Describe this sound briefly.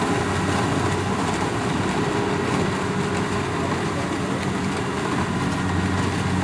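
Kubota DC-70 Plus rice combine harvester's diesel engine running steadily under working load, a continuous low hum.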